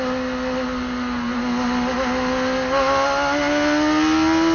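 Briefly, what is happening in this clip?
Radical SR3 XX race car's 1500 cc four-cylinder engine heard from the open cockpit at racing speed. Its pitch climbs under throttle and sinks under braking, again and again, with sudden drops at gear changes.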